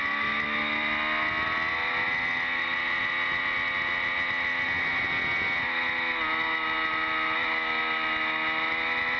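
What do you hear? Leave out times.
Triumph Daytona 675's three-cylinder engine under hard acceleration at track speed, its note climbing through the gears.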